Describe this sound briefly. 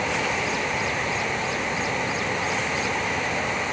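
Steady rushing of floodwater pouring through a dam's open spillway gates and churning in the river below.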